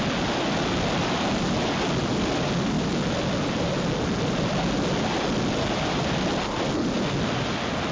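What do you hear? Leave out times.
In-flight noise from an FPV RC plane picked up by its onboard camera: a steady rush of wind over the microphone mixed with the drone of a brushless outrunner motor turning an 8-inch propeller.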